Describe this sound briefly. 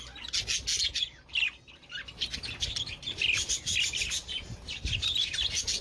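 A flock of budgerigars chattering and warbling in a dense, continuous twitter of quick chirps and squawks.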